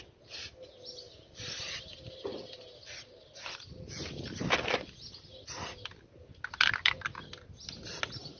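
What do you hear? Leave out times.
Aerosol primer can in use.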